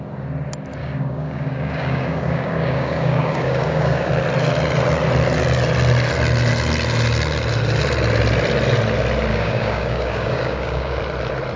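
Piston engines and propellers of three vintage Czech twin-engine light aircraft (a Let L-200D Morava, an Aero Ae-45S and an Aero Ae-145) flying past in formation: a steady drone that swells to its loudest about halfway through, then eases off slightly.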